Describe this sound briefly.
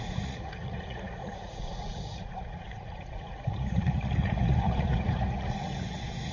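Scuba regulator breathing underwater.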